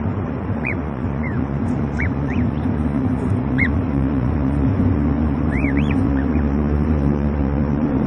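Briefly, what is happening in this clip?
Canada goose goslings peeping.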